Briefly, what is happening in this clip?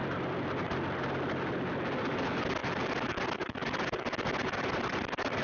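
Allis-Chalmers D17 tractor running steadily under load, pulling a PTO-driven Allis-Chalmers 904 mower conditioner through hay, heard loud from the operator's seat with wind on the microphone.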